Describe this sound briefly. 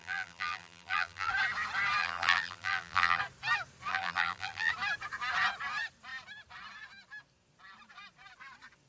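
A flock of Canada geese honking, many short calls overlapping. The calls are dense for most of the stretch.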